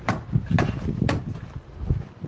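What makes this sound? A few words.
clicks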